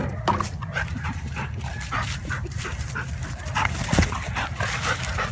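Belgian Malinois panting, mixed with short irregular rustling noises.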